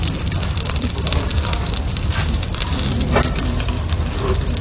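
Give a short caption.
Wood and charcoal cooking fire crackling under fish grilling on a wire rack, with a few sharp pops spread through.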